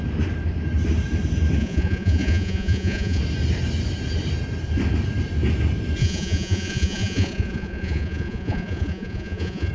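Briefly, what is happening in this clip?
Freight cars of a CN mixed freight train rolling past, wheels rumbling on the rails with a steady high squeal and occasional clanks.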